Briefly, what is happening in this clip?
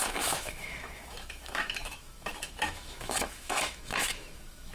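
Paper dollar bills being handled, with rustling and flicking and many scattered light clicks and taps as the bills are slotted into a clear acrylic holder.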